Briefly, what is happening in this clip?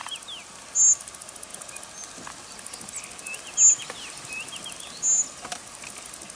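Birds calling in the bush.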